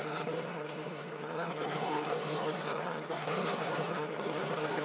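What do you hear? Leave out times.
Hand file scraping against a small metal part spinning in a lathe, deburring the sharp edges thrown up by knurling, over the steady hum of the lathe running.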